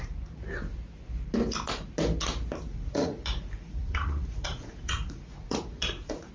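Scattered soft clicks, taps and brief rustles of hands and fingers touching each other and brushing a sweater, over a faint steady low hum.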